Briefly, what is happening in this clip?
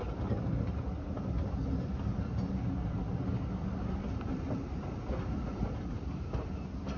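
A railway train rolling along the track: a steady low rumble, with irregular sharp clicks from its wheels passing over the rail joints.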